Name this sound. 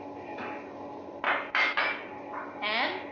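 dishes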